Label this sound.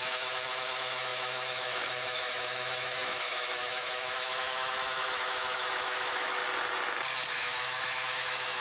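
angle grinder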